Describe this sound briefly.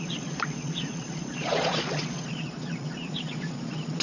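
Small birds chirping over a low steady outdoor hum. A few sharp clicks and short rough bursts of handling noise come from hands working in mud, water and reeds.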